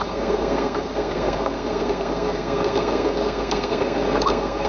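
Octopus and tripe hotpot (nakgop jeongol) simmering in its pot at the table, a low steady bubbling with a few light clicks of utensils.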